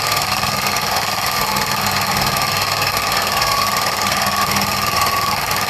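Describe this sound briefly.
Film projector running.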